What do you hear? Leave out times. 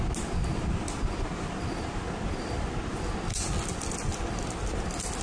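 Handling noise from a shrink-wrapped smartphone box: plastic wrap rustling and crinkling.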